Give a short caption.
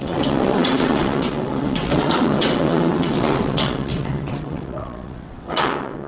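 A large warehouse door closing.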